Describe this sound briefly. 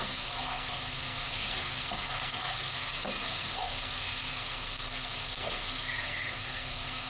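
Onion, green chili and mustard paste sizzling steadily in hot oil in a nonstick frying pan, stirred with a wooden spatula, with a few sharp clicks along the way.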